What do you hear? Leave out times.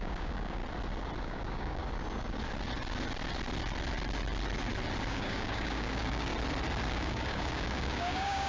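Class 47 diesel locomotives' Sulzer twelve-cylinder engines working hard under power as the train pulls away, loud and close.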